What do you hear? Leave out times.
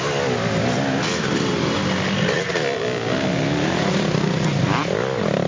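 Several off-road dirt bikes racing past one after another, their engines revving up and down in pitch as the riders work the throttle through the turns.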